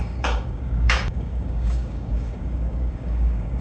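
Small knife shaving slivers off a bar of soap: three short, soft scrapes, the middle one the loudest, over a low steady hum.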